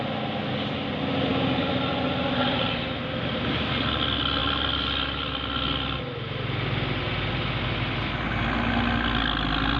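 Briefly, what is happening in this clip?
Diesel engine of an intercity bus running under load on a climb, heard from close behind. Its pitch shifts several times.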